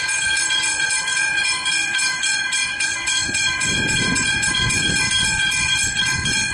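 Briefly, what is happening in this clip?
Railway level crossing bell starting up and ringing with rapid, continuous strikes as the flashing-light signals activate.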